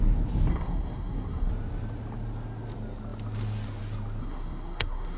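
Emergency rescue vehicle's siren heard from inside a moving car, over the car's low road rumble. It rises and falls in a slow wail, then switches past the middle to a fast yelp of about three cycles a second.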